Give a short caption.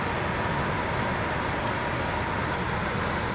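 Steady road and engine noise inside a moving car's cabin: an even low rumble with hiss.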